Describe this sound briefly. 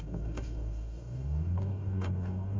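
2006 Mustang GT's 4.6-litre V8 pulling away.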